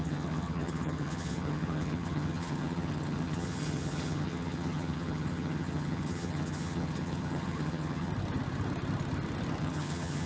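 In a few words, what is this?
locomotive engine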